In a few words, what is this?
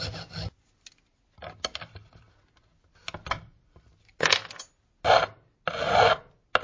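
knife blade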